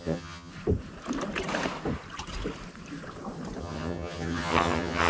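Wind and sea noise aboard a fishing boat, with scattered light knocks and rustles of handling; the wind noise swells near the end.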